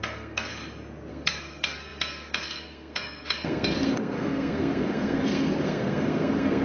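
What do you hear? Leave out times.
A gas forge running with a steady rushing noise.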